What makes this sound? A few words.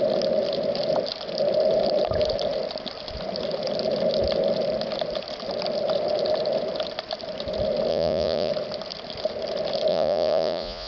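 underwater water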